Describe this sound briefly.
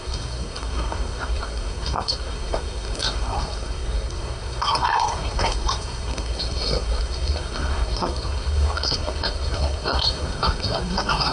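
Close-up chewing and biting of seafood-boil food (shrimp, sausage and corn).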